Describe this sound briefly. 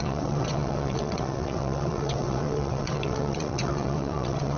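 Chewing crispy bánh xèo wrapped in lettuce and herbs: scattered sharp crunches and mouth clicks, three of them louder, over a steady low background hum.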